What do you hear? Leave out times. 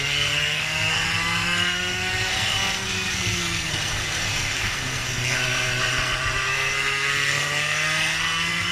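Go-kart engine heard onboard through a lap.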